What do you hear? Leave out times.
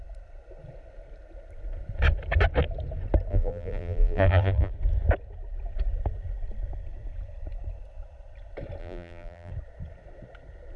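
Muffled water sloshing over a steady low hum, broken by sharp knocks.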